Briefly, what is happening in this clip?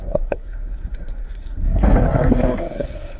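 A scuba diver breathing underwater through a regulator.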